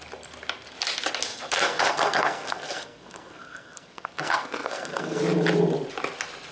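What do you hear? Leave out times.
Crinkling of a plastic snack bag being opened and handled, in three spells.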